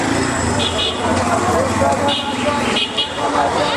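Busy street sound: many voices chattering over traffic noise, with several short high-pitched toots.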